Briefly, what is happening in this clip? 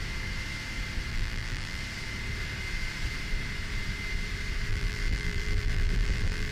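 Outboard motor running steadily at cruising speed as the boat planes across open water, with wind rumbling on the microphone. The running stays even, with no change in engine speed.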